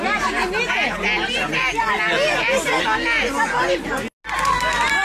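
A crowd of people talking over one another at once, several voices overlapping. The sound cuts out for a split second past the middle.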